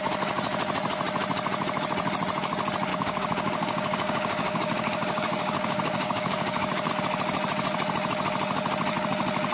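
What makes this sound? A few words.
diesel engine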